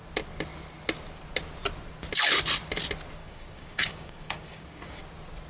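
Electrical tape being pulled off the roll and wrapped around cable connector joints: a short ripping sound about two seconds in, among light clicks and rustles of wires and plastic RCA plugs being handled.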